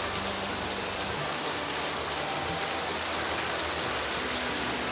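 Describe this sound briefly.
Steady rain from a typhoon, falling without a break.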